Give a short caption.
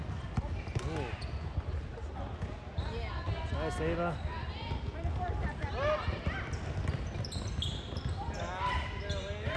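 Basketball game sounds: players and people courtside calling out, over a basketball bouncing on a hardwood court.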